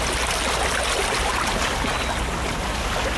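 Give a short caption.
Gentle surf washing ashore.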